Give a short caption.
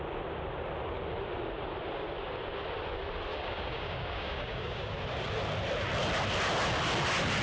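F-15E Strike Eagle fighter jets taking off at full power.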